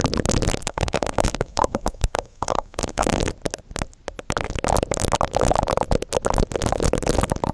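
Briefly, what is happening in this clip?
Silicone bristle ear pick (a caterpillar-style ear-cleaning brush) slowly rubbed and twisted against the mesh grille of a stereo microphone capsule: close, scratchy rubbing in irregular strokes, with a few short pauses.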